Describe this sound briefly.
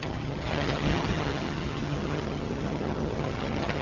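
Sea waves washing and breaking against a rocky shore ledge, with wind buffeting the microphone.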